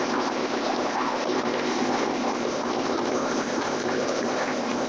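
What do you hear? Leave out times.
Segway personal transporter rolling along a dirt trail: a steady rushing, crackling noise of tyres on grit, with small clicks scattered throughout.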